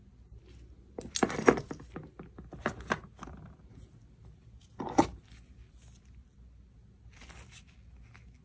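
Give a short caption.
Metal camera side handles and their mounting clamps being handled and set down on cardboard boxes: scattered clicks, knocks and short clatter.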